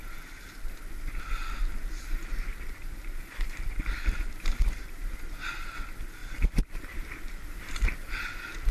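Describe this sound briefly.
Wind buffeting the camera microphone on a moving hybrid bicycle, with steady low rumble from the tyres on the paved trail.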